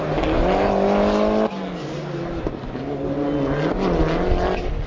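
Rallycross Supercar engine under hard acceleration, its pitch climbing until it drops sharply at a gear change or lift-off about one and a half seconds in. It then rises again with some wavering as the car works through a corner.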